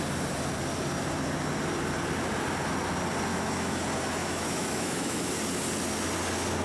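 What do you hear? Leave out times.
John Deere 6090HF485 inline six-cylinder diesel engine of a Magnum MMG320 generator set running steadily inside its sound-attenuated enclosure, driving the generator, which is putting out voltage.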